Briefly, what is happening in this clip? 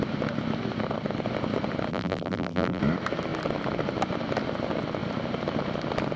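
Heavy rain pattering densely and steadily, with trial motorcycle engines blipping and revving briefly now and then underneath.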